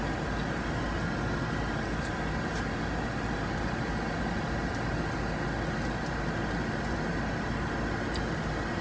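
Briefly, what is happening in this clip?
Steady hum and hiss inside a car, its engine idling and the air conditioning blowing, with a few faint clicks.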